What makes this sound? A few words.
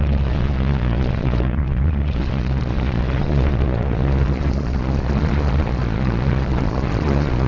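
wind noise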